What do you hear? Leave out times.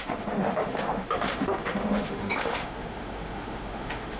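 Irregular clicks, knocks and clatter of tools and small hard parts being handled during hands-on assembly of luggage mounting hardware, with two brief dropouts where the sound cuts away.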